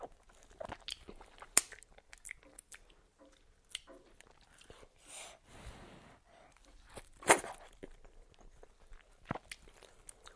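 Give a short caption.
Close-miked eating by hand: soft, wet chewing of fufu and sticky ogbono soup, with lip smacks and finger-licking sounds. Several sharp smacks stand out.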